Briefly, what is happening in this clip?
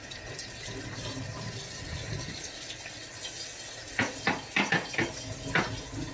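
Water running steadily from a kitchen tap into a sink.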